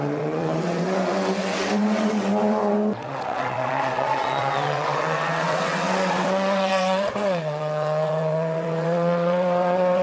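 Rally car engines revving hard under acceleration through the gears. The pitch climbs steadily, then drops sharply at each upshift, three times.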